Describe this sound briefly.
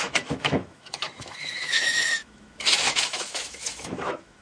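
Workshop work on a rotor blade's tube assembly: a run of short clatters, knocks and scrapes.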